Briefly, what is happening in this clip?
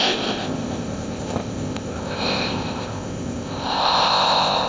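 A person breathing deeply while holding a yoga pose, faint and airy.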